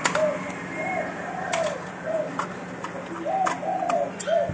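A dove cooing over and over in a series of short, arched notes, with scattered light clicks and taps from hands working on copier parts, over a low steady hum.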